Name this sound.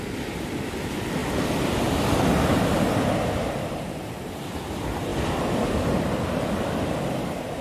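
ocean surf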